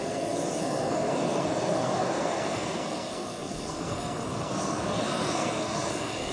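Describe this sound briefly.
Model jet turbine engine in an HSD Jets T-45 Goshawk, running at low taxi power.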